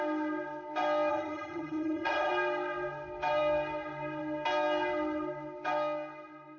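Church bell tolling six slow strokes, about a second and a quarter apart, each stroke still ringing as the next is struck.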